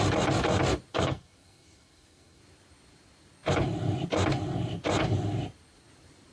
printer turning on
hp, paper, print, printer